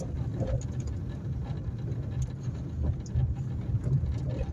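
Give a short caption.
Car driving slowly along a dirt track: a steady low engine and road rumble with scattered light clicks and knocks.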